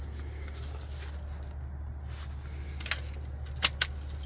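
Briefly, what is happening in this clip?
Keys jangling with scattered clicks and knocks, over a steady low hum.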